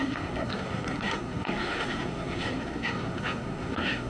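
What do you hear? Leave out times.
Hands working a cork backing into a cheap plastic picture frame: soft scraping and rubbing with scattered light clicks.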